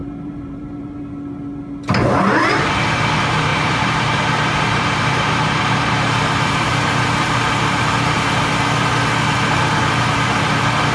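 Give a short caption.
Small lathe turning a 17-4 stainless steel shaft.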